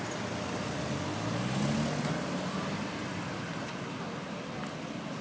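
Street traffic: a car engine rising in pitch as it passes about two seconds in, over a steady hum of city traffic.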